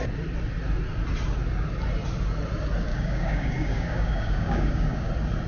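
Restaurant room noise: a steady low rumble with faint background voices.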